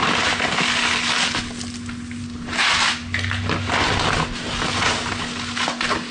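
Granular oil absorbent poured from its bag onto an oil spill on a concrete floor: the granules patter and hiss down in several short pours, the loudest about two and a half seconds in, with the bag rustling.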